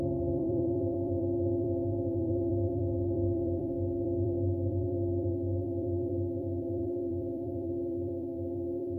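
Singing bowls ringing on in long, steady overlapping tones, one of them pulsing slowly as the tones beat against each other, with a low hum beneath. Near the end a metal bowl is struck and a fresh, louder set of tones begins.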